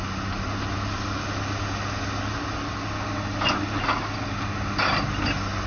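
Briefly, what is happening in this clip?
Komatsu PC300 hydraulic excavator's diesel engine running steadily under load while its steel bucket bashes and scrapes quartzite boulders to break them, giving irregular clanks and knocks of metal on rock.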